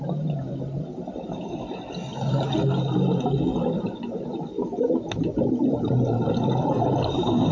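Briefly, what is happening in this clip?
Scuba diver breathing underwater through an open-circuit regulator: exhaled bubbles gurgling and rumbling.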